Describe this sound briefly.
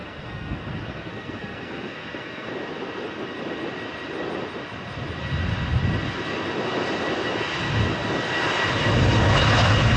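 Jet airliner engines close by: a high whine that sinks slightly in pitch.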